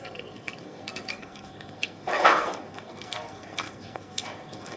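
Ice clinking against a drinking glass as a straw stirs it, in scattered light clicks, with one louder noisy burst lasting under a second about two and a half seconds in.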